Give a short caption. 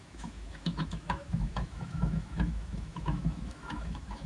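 Hand screwdriver turning the mounting screws of a plastic TV wall plate, making faint irregular clicks and ticks.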